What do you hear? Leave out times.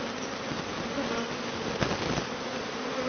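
A dense cluster of Asian honeybees (Apis cerana) buzzing steadily as a hand digs through them on the trunk.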